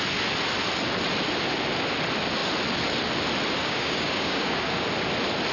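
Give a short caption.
Freefall airflow rushing over the camera's microphone during a tandem skydive: loud, steady wind noise with no letup.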